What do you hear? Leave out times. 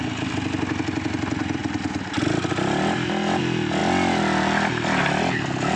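Trail motorcycle engine running as the bike crawls over loose river rocks, its pitch rising and falling with the throttle, with people's voices over it.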